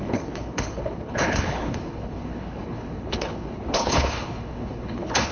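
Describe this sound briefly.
Small metal parts of a Wilesco model steam traction engine's wheel and gear assembly clicking, clinking and knocking as they are worked apart by hand. The clicks come irregularly.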